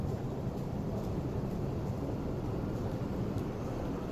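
MTR metro train running along the platform behind the platform screen doors as it pulls out, a steady low noise.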